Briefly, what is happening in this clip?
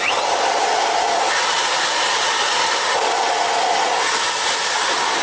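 500-watt AEG electric drill running steadily with no load, spinning a thin abrasive cutting disc on an arbor mandrel.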